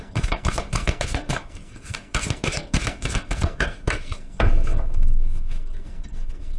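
A deck of angel oracle cards being shuffled by hand: a fast run of sharp card snaps for about five seconds, then a sudden low rumble of handling that slowly fades.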